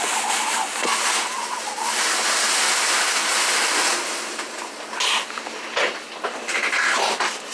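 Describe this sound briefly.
Manual toothbrush scrubbing teeth: scratchy bristle brushing in irregular spells.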